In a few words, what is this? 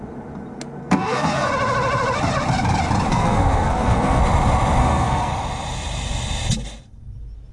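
car engine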